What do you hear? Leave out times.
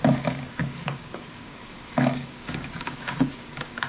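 Plastic toy playset parts clicking and knocking irregularly as hands press Play-Doh into a tooth mould and handle the pieces.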